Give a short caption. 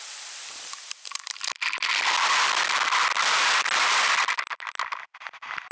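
Waterfall rushing as a steady hiss.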